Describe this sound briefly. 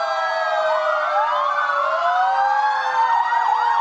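Many fire-engine sirens wailing at once, their rising and falling tones overlapping, as a column of fire vehicles passes.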